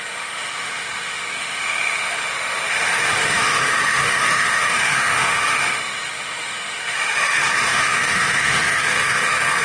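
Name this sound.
angle grinder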